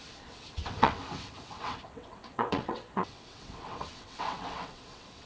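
A long sapele wood strip being handled and wiped down with a cloth of wipe-on polyurethane: soft rubbing along the wood, broken by light knocks of the strip against a plastic tub, the sharpest about a second in and a quick cluster around two and a half seconds in.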